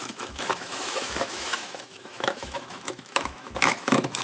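A knife cutting and scraping through packing tape and cardboard on a parcel box, with irregular knocks, scrapes and cardboard rustling as the box is held and worked.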